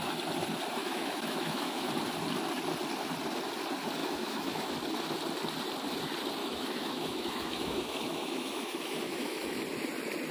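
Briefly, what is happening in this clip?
Pumped irrigation water gushing from a steel outlet pipe into a concrete tank.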